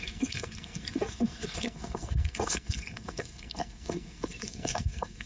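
Puppies eating soft, mushy weaning food: faint, irregular wet smacking and chewing clicks, several a second, with an occasional soft bump.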